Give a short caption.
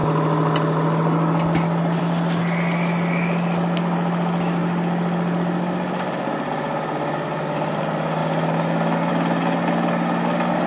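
Bedini-style pulse motor spinning an AC generator, a steady machine hum and whir.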